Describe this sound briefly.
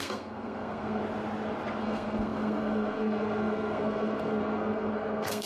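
Stick welder humming at idle.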